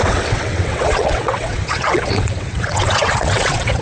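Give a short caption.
Wind buffeting the microphone with a steady low rumble, over small waves lapping at a rocky shore, with scattered short clicks and rustles.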